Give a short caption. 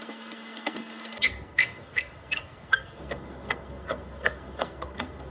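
Hand screwdriver turning a screw in the corner socket of a plastic speaker cabinet.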